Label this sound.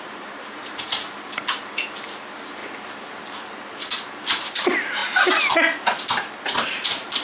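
dog claws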